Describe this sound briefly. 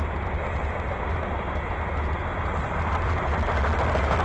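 Long freight train of covered hopper cars rolling past close by: a loud, steady rumble of steel wheels on the rails.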